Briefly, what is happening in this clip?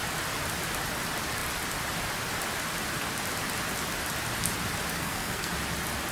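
Steady rain falling, an even hiss with no break.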